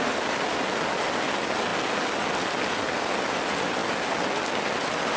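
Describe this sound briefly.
Heavy rain pouring down steadily onto a small tarp overhead, a dense even hiss.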